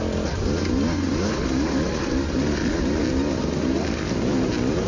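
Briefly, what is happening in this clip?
Enduro dirt bike engine revving up and down again and again as the throttle is worked through the gears.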